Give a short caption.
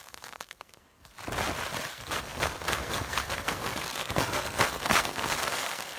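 Snow crunching and swishing.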